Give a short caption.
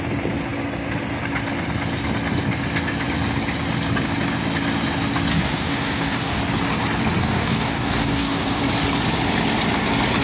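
Belt-driven threshing machine running: a steady mechanical rumble and rattle of its belts, pulleys and shakers, with straw rushing through the blower.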